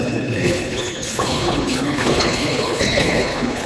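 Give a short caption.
Badminton players' shoes squeaking on the court floor in short high squeaks, with a few sharp shuttlecock strikes off the rackets during a rally.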